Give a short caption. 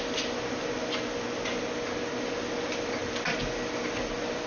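A dog's claws clicking now and then on a hardwood floor, over a faint steady hum.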